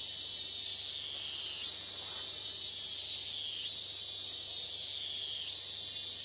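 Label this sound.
insects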